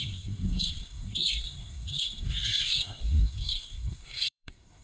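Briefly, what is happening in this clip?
Captive stilts calling with short, sharp, repeated notes.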